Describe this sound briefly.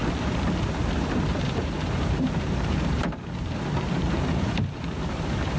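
Rain falling on a car's roof and windows, heard from inside the car: a steady patter with scattered sharper taps of single drops.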